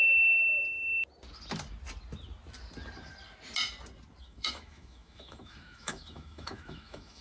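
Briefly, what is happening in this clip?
A wire potato masher pounding boiled potatoes in a metal pot.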